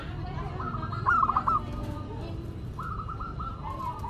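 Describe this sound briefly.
Zebra dove (perkutut) singing.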